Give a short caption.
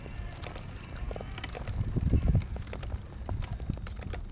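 Wheelchair rolling over brick paving, with a steady run of irregular clicks and clatter from its wheels, frame and camera mount shaking, over a low rumble.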